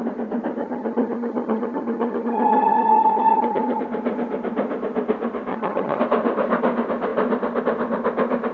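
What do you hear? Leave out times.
GWR Castle-class 4-6-0 steam locomotive 7029 Clun Castle working a train and drawing nearer, its running growing louder.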